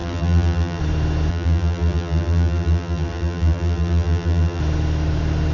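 Piper Warrior's four-cylinder Lycoming engine and propeller droning steadily in flight, with an even, unchanging pitch.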